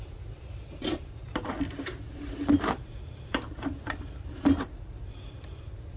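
Irregular knocks and clicks of wood and metal hardware on a homemade cable-pulled chicken coop door with spring-loaded latch arms, two sharper knocks about two seconds apart with a brief ring, over a low steady hum.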